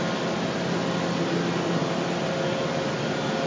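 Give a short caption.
Steady hum and hiss of a powered-on, idle Makino A82M horizontal machining center, with a faint steady whine.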